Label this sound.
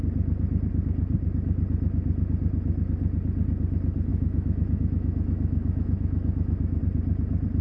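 motorcycle engine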